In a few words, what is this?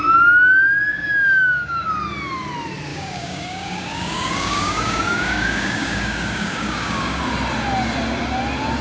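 siren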